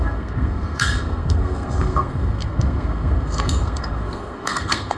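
Plastic clicks and taps from an LF609 folding drone being handled as its arms are swung open: one sharp click about a second in, and a quick run of three clicks near the end.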